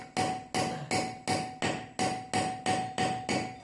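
Hand hammer striking metal on an anvil block in a steady rhythm of about three blows a second, each blow ringing briefly.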